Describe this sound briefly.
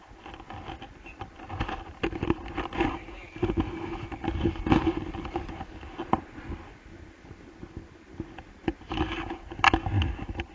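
Wind buffeting the microphone of a camera on a tandem paraglider's risers as it comes in to land.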